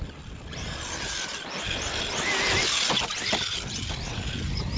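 A Traxxas Sledge 1/8-scale electric RC monster truck is driven hard and passes close by. Its brushless motor whines and its tyres tear through loose dirt, with a brief wavering squeal near the middle and a few quick knocks shortly after.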